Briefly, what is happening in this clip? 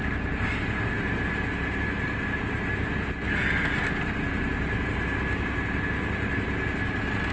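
Fishing boat's engine running steadily, a low even drone with a thin high whine held on one note.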